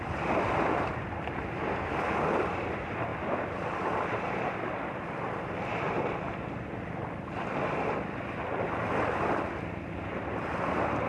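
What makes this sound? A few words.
waves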